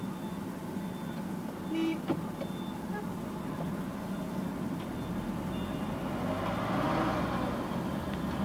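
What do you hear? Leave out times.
Car engine and cabin noise heard from inside the car: a steady low hum while stopped in traffic.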